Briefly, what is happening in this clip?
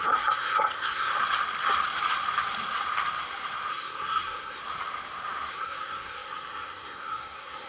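Water sloshing and gurgling against a catamaran's hull at the water's edge.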